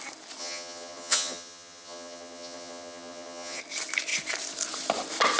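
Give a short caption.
Handling noises: crinkling and rustling with many light clicks and taps, over a steady low electrical hum.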